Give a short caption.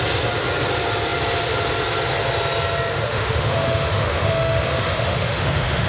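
Twin jet engines of a Boeing 777 airliner running at high power during its take-off roll: a steady, loud roar with a faint whine.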